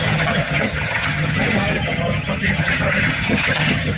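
Indistinct talk of women and small children nearby, no clear words. A sharp click comes near the end.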